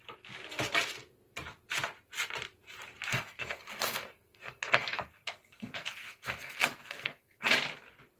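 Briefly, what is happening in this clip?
Irregular scuffling, scratching and light knocks from Oriental kittens playing around sisal-rope scratching posts on a wooden floor, with a few louder scrapes scattered through.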